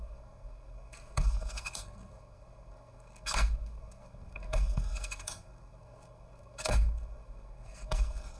Sound effects > Objects / House appliances
OBJOffc-Blue Snowball Microphone, CU Stapler, Top, Open, Close Nicholas Judy TDC
A stapler top opening and closing.
Blue-brand, Blue-Snowball, close, foley, open, stapler, top